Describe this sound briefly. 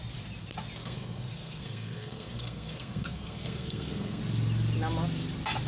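Poha being stirred in a kadhai with a long steel spatula, the spatula scraping and clicking against the pan at irregular moments over a steady soft sizzle of the food frying.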